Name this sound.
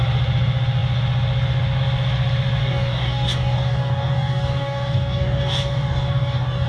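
diesel locomotive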